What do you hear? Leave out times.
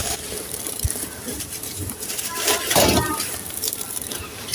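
Dry sand-cement blocks crumbled and crushed in the hands, with loose sand and grit pattering down. Irregular gritty crunches and crackles.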